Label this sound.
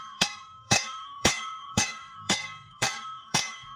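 hammer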